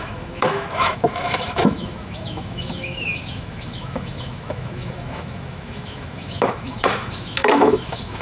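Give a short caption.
Bush knife chopping into green bamboo poles.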